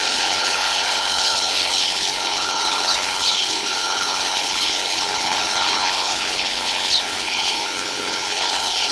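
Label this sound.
horse clippers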